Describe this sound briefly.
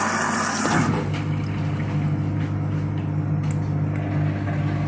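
Front-loading washing machine running its drain with the drum full of suds, a suds lock.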